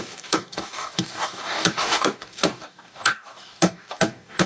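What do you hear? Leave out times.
Steel cleaver scaling a whole fish on a wooden chopping board.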